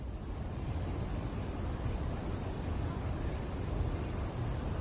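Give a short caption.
Steady summer garden ambience.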